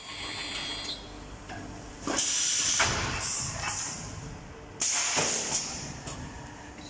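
Lid wrapping machine running: its pneumatic cylinders let off air in two sharp hisses about two and a half seconds apart, with a short high whine near the start and again near the end.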